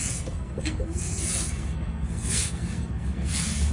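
A stick broom sweeping concrete paving in short, repeated swishes, about one a second.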